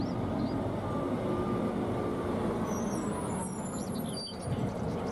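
Diesel engine of a MAN concrete mixer truck running steadily, then cutting off just before the end.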